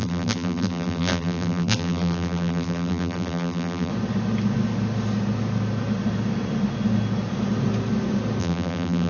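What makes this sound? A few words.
machine hum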